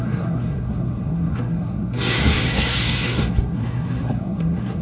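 Steel lathe tool dragged flat across wet 600-grit sandpaper on glass: one scraping stroke about two seconds in, lasting just over a second, over a faint steady low hum.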